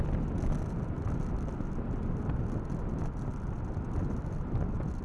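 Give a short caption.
Steady, loud rush of wind and road noise on a camera mounted on a moving vehicle.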